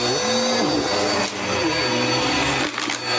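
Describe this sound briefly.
Bissell upright vacuum cleaner running over rugs, with crunchy debris crackling and rattling as it is sucked up through the brush roll.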